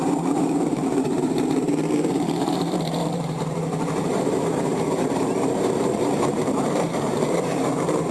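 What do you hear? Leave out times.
Corvette C6.R race car's naturally aspirated V8 running steadily at low revs as the car pulls slowly away.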